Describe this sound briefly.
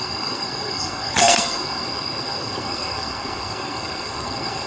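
A single shot from a PCP air rifle.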